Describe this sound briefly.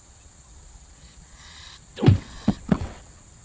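Steady chirring of insects in the background.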